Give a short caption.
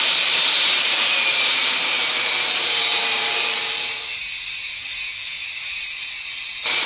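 Metal scraping with a few knocks.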